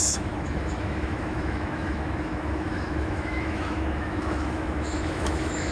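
Steady low mechanical rumble with a constant droning hum, from a distant engine. There is a short hiss right at the start and soft rustling near the end as the fish is laid into the unhooking mat.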